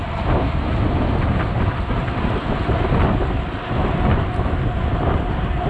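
Wind noise buffeting the microphone of a camera riding on a moving bicycle, steady and loud, mixed with the rolling hum of the bike's tyres on asphalt.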